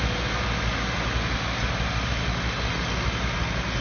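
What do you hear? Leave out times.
Diesel engines of two Massey Ferguson tractors running hard under load, hauling a heavily loaded trolley through soft field ground.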